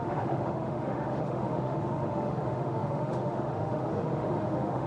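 Steady roar of a jet airliner's engines and airflow heard inside the passenger cabin in flight.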